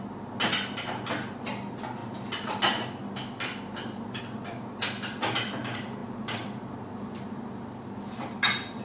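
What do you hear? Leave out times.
Cups, glasses and plastic containers clinking and knocking as they are set into a dishwasher's upper wire rack.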